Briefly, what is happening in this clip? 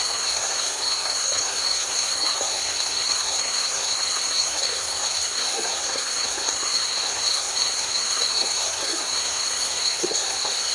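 Pedernales River water running steadily, with a cricket chorus keeping up two continuous, high pulsing trills over it.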